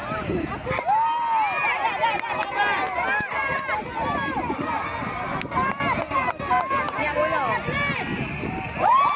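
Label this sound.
crowd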